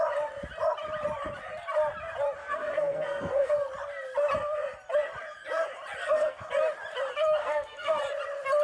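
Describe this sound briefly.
Beagle puppies baying and yipping nonstop, their high calls overlapping as they search a brush pile.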